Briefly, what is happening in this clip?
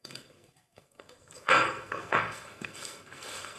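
A few faint ticks.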